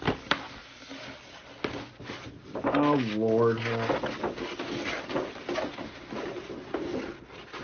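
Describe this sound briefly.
Plastic packaging crinkling and tearing as it is pulled off by hand, in irregular rustles, with a couple of sharp clicks along the way.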